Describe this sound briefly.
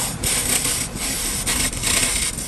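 Hand scraping and rubbing on wood.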